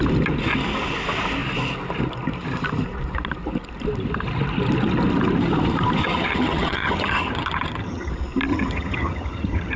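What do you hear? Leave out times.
Scuba diver breathing on a regulator underwater: hissing inhalations alternating with bubbling exhalations, about five breaths in all. Through it runs a constant clicking rattle from the loose camera.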